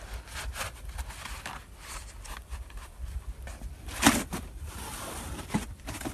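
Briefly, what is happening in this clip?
Footsteps crunching on snowy leaf litter, with rustling and clicking as grey metal pipe sections are handled and fitted.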